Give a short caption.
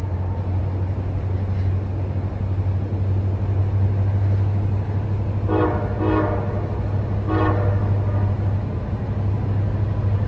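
Air horn of an approaching diesel freight locomotive blowing groups of blasts over the growing rumble of the train. The last and loudest group, two long, one short and one long, is the standard grade-crossing warning.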